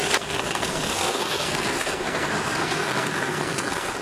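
Skateboard wheels rolling over rough asphalt in a steady rumble, with one sharp clack of the board about a third of a second in.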